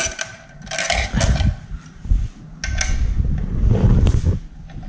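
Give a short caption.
Irregular small clicks, taps and rustles of hands working a crimped ring terminal and its red rubber cover onto the DC input terminal of a car power inverter.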